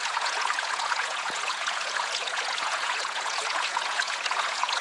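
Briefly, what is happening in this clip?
Shallow woodland stream flowing: a steady, unbroken rush of rippling water.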